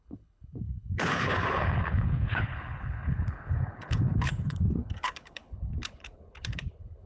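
A 300 PRC rifle firing one shot about a second in, the report rolling away over several seconds. A fainter crack comes about a second later, then a quick run of sharp clicks.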